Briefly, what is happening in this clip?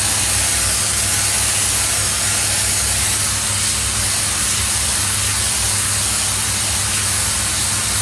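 Doff superheated steam cleaner's lance jetting steam onto patio slabs: a loud, steady hiss, with a steady low hum underneath.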